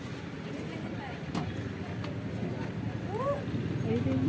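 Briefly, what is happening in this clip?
Roadside traffic.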